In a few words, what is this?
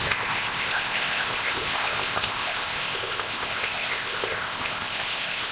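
spring water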